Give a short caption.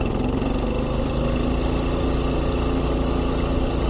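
Pit bike engine running steadily as the bike is ridden, holding an even, fairly low pitch with no revving up or down. It is an engine that the rider says won't go to full RPM, which he suspects is a rev limiter.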